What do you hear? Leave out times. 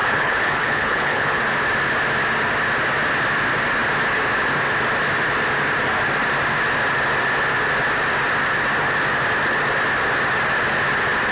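A B-25 Mitchell's two Wright R-2600 radial engines droning steadily in cruise flight, mixed with airflow noise, heard from inside the glazed nose compartment.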